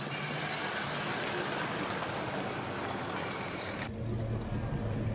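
Late-1970s Ford Ranchero V8 car driving slowly past on gravel, a dense rushing noise of engine and tyres. About three and a half seconds in this gives way abruptly to a steady low engine rumble.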